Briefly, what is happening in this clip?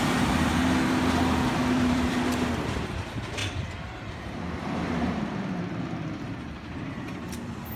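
Front-loading garbage truck with a Curotto-Can automated cart arm.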